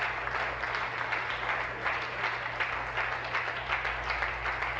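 A roomful of legislators applauding steadily, many hands clapping at once.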